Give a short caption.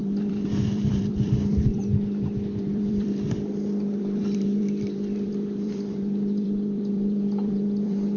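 Electric trolling motor humming steadily at the bow, one even low drone, with a few light clicks over it.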